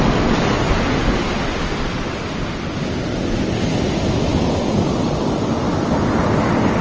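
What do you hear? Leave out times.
Ocean surf breaking on a sandy beach: a continuous wash of waves that swells and ebbs.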